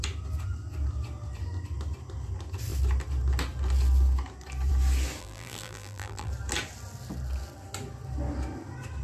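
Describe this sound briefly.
Scattered light clicks and taps as a car tail-light's 10 mm mounting nuts are turned off by hand.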